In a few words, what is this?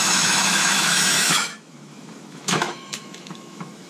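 circular saw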